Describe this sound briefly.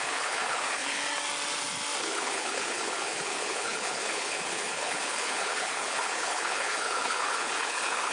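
Parkside PKSA 20-Li B2 cordless 20 V chainsaw cutting through a 170 × 65 mm timber beam: a steady hissing rasp of the chain in the wood.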